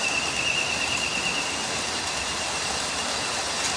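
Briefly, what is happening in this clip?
Model trains running on a large layout.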